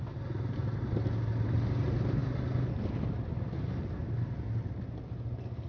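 Motorcycle engine running steadily at low road speed, with wind on the microphone and tyre noise over a rough, gravel-strewn dirt road.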